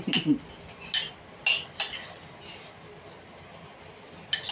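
Metal spoon clinking against a ceramic bowl and plate while scooping chopped toppings: four sharp clinks in the first two seconds, a quiet pause, then two more near the end.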